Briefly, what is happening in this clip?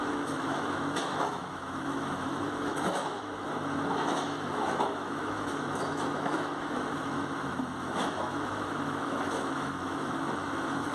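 JCB 803Plus mini excavator's diesel engine running steadily under hydraulic load as its bucket digs out the trench.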